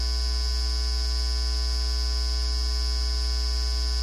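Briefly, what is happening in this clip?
Steady electrical hum: a low drone with a thin, high whine over it, and no other sound.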